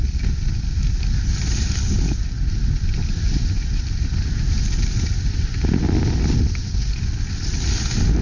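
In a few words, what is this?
skis on snow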